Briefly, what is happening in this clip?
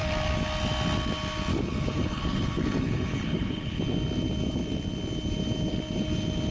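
Radio-controlled Protos Max V2 helicopter flying, a steady high whine from its motor and gears over the rush of the rotor blades, growing louder as it hovers in close.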